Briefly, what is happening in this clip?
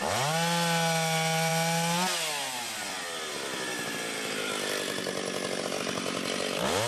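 Old Stihl two-stroke chainsaw cutting through logs.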